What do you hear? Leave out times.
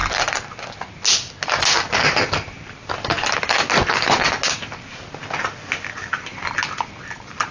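Hollow plastic Easter eggs being filled and snapped shut by hand: scattered sharp clicks of the plastic halves, with crinkling and rustling of plastic.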